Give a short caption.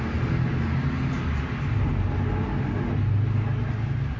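Mercedes-Benz OM936LA Bluetec6 inline-six diesel of an O500U city bus, heard from inside the passenger cabin while the bus drives. The engine's low drone rises and falls in pitch several times as it pulls and eases off.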